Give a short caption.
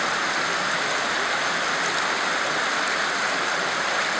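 Steady rushing of a muddy, flood-swollen creek, its level shifting at a few cuts.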